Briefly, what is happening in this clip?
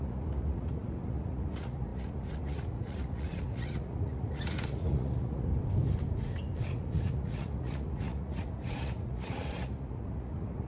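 Cordless impact wrench run in a string of short trigger bursts, a few held longer, spinning on and tightening a truck wheel's lug nuts.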